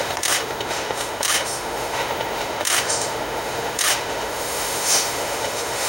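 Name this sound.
clicks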